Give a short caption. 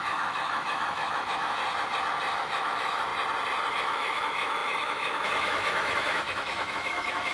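Steam locomotive sounds from the Proto-Sound 3.0 system of an MTH HO-scale Erie 2-8-8-8-2 Triplex model, played through its onboard speaker as it runs: a steady, fast chuffing that carries on without a break.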